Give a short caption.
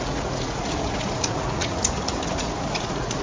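Wood campfire crackling faintly, with sparse irregular pops over a low steady hiss.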